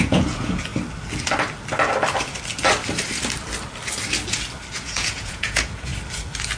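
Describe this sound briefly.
Hands handling a braided latex clothesline and stuffing it into its mesh pouch.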